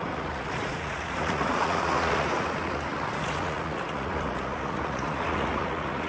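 Sea surf washing over shoreline rocks, a steady rushing noise, with a faint steady low hum underneath.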